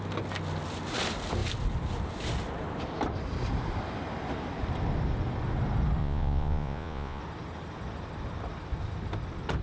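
Car running, heard from inside: a steady low rumble of engine and road noise, with a few sharp clicks and knocks.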